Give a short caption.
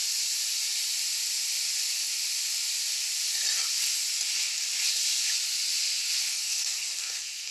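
Chopped banana blossom and pork sizzling steadily in a pan as a spatula stirs them, with scattered scrapes and taps of the spatula against the pan.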